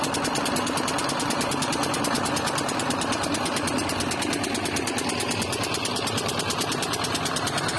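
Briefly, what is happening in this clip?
Boat engine running steadily under way, a fast, even knocking chug.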